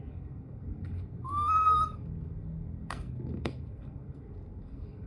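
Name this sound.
monkey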